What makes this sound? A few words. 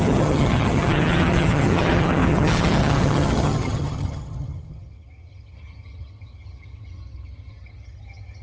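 dove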